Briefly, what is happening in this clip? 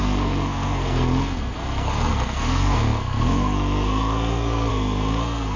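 BMW R1200GS boxer-twin engine revving up and down as the throttle is opened and closed over sand dunes, heard from on board the bike. Its pitch rises and falls over and over, with short drops where the throttle is rolled off.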